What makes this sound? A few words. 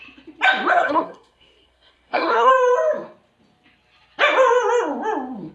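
dog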